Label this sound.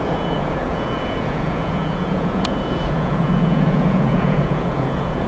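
engine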